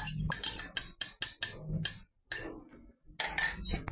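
A metal utensil clinking rapidly, about five taps a second, against a ceramic mug as beaten egg is scraped out into a mixing bowl, stopping after about two seconds. A few scrapes and knocks of a wooden spoon in a plastic bowl follow near the end.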